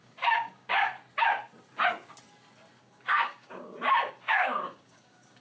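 A dog barking in play: seven sharp barks, four in quick succession, then a pause of about a second and three more.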